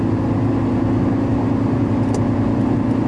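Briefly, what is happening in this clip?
Car engine and tyre noise heard from inside the cabin while driving, a steady low hum.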